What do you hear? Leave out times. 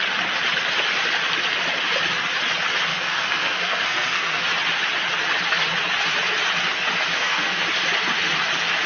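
Waterfall pouring over rocks: a steady, even rush of water.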